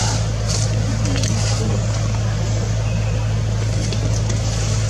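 A steady low hum over a constant background hiss, with a few faint light ticks.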